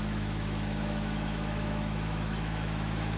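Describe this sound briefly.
A motor vehicle's engine running steadily at low speed as it drives.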